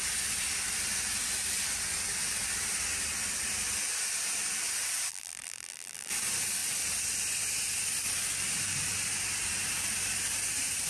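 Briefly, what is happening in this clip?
Pressure-washer foam lance spraying snow foam onto a truck: a loud, steady hiss that swells and eases as the spray moves over the bodywork.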